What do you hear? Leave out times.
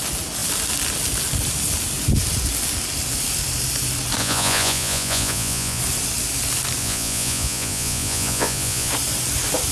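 Raw burger patties sizzling as they are laid on a hot cast-iron charcoal grill grate, with onions frying in a cast-iron skillet beside them: a steady high sizzle.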